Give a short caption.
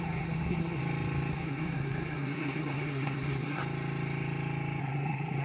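Engine on a small fishing boat running steadily at a constant speed, an even hum with no change in pitch, with a few faint clicks over it.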